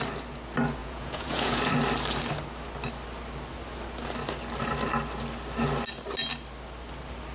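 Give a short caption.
Small white decorative pebbles poured into a tall glass vase.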